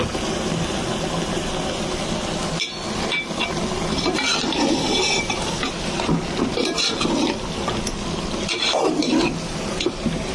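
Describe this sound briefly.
Metal spoon stirring and scraping spice-coated taro chunks in a metal pot as they fry in oil, over a steady sizzle.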